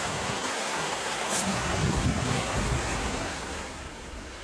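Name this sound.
wind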